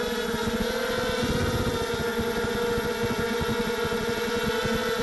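Tarot Robocat 280 quadcopter's motors and propellers whining at a steady pitch in low flight, heard from its own onboard camera, over a rough low rumble.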